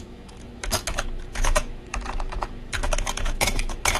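Computer keyboard typing in short bursts of keystrokes with pauses between them.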